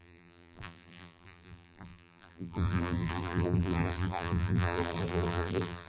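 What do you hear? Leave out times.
Water splashing and sloshing in a plastic tub as a hand fishing net is swept through it to catch a fish.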